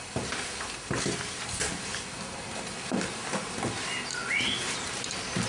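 Footsteps on stone paving slabs at a walking pace, with a bird chirping briefly about four and a half seconds in.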